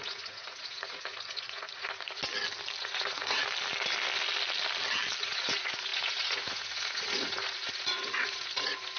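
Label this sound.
frying food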